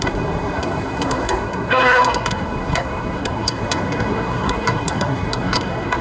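Sharp, scattered clicks of a spoke wrench working the nipples of a motorcycle's wire-spoked wheel as loose spokes are tightened, over steady traffic noise. About two seconds in, a short horn toot from a passing vehicle.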